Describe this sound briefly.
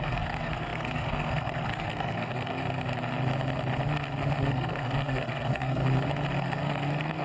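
A quadcopter's four Turnigy Gold 1100kv brushless motors spinning 10x4.5 props, heard from a camera on the frame as a loud, steady, buzzing drone.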